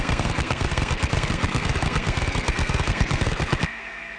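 A rapid, even train of sharp clicks with low thumps, about ten a second, over a steady high tone. The clicks stop abruptly about four seconds in, and the tone fades away after.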